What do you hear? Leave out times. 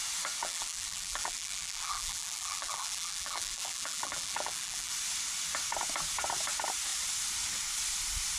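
A metal fork stirring and scraping pasta in a small camping frying pan on a portable gas stove, in irregular scrapes and clicks over a steady sizzle.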